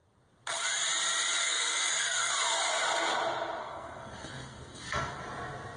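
Electric capstan hoist motor starts about half a second in and runs with a whine that falls steadily in pitch, then dies away after about three seconds. Two sharp knocks follow near the end.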